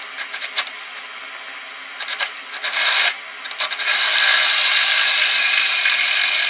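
Welding on a truck's steel rocker panel: a few short sputtering tacks, then a steady crackling bead for about three seconds that stops abruptly near the end.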